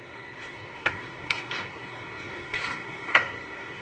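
A spoon stirring pasta in thick white sauce in a steel pan: wet squelching with a few short scrapes and knocks of the spoon against the pan, the sharpest about three seconds in.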